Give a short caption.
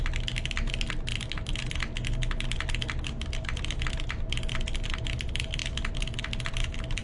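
Continuous fast typing on an OC-62 mechanical keyboard with lubed Cherry MX Black linear switches, a full aluminium plate and GMK keycaps: a dense, unbroken stream of key clacks that starts at once.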